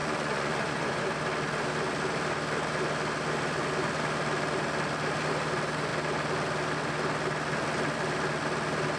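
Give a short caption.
A tractor engine drives a Bush Hog Model 305 rotary cutter through the PTO, with the cutter's gearbox and blade spinning.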